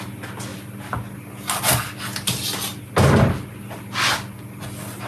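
A few scattered knocks of things being handled on a wooden chopping board, the loudest a single thump about two and a half seconds in.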